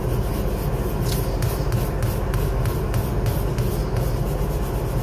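Dermatograph pencil rubbed rapidly back and forth on paper, wearing its waxy tip flat on one side to shape a sharp edge. A quick run of scratchy strokes, about four a second, starts about a second in and stops nearly four seconds in.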